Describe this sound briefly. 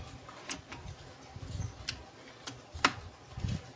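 Metal clicks and knocks as a demolition hammer's housing and parts are handled against a steel bench vise.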